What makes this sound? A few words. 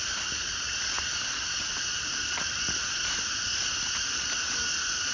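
insects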